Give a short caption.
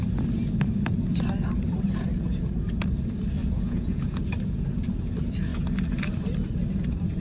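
Airbus A330 cabin noise while taxiing after landing: a steady low rumble from the engines and the rolling airframe, with scattered light clicks.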